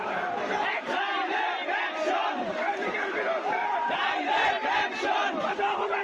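A large crowd of men shouting together, many loud voices overlapping without a break.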